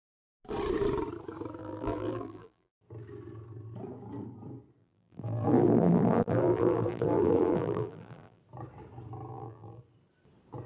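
MGM logo lion roars: after about a second of silence, a run of five roars and growls with short pauses between them. The third, about halfway through, is the longest and loudest.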